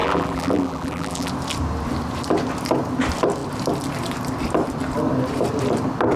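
Stone pestle grinding and knocking in a stone mortar (Indonesian cobek and ulekan), crushing fermented soybean paste (tauco) smooth. It gives irregular knocks and scrapes of stone on stone, about two a second.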